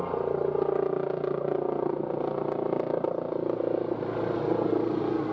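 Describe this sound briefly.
Airbus H135 (Eurocopter EC135) twin-turbine helicopter flying over, its main rotor and shrouded fenestron tail rotor making a continuous drone.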